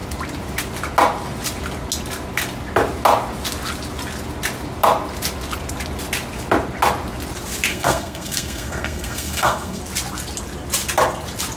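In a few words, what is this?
eggs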